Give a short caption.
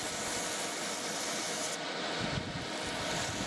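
Small metal lathe running.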